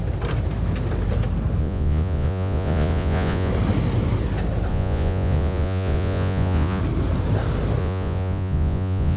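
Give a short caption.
Stream water pouring over a small concrete weir in a steady, loud rush.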